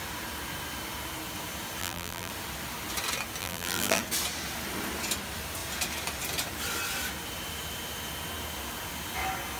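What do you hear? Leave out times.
Citizen K16 Swiss-type sliding headstock automatic lathe running: a steady machine hum.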